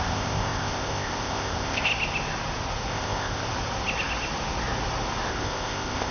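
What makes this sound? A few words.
bird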